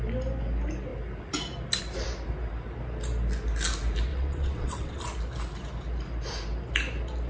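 Close-up eating sounds: chewing, with a dozen or so short, sharp mouth smacks and clicks spread through, over a low steady hum.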